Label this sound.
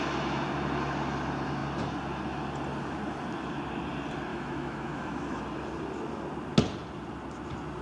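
vehicle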